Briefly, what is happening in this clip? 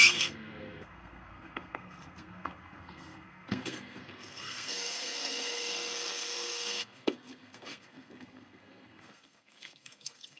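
Household gadgets being handled.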